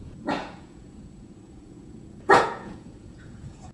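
Small Lhasa Apso–Shih Tzu–poodle mix dog barking twice, about two seconds apart; the second bark is louder.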